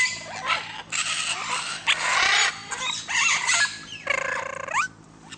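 Several parrots calling: harsh screeches and squawks, a steady whistled note at the start and rising whistles about four and a half seconds in, then the calls stop shortly before the end.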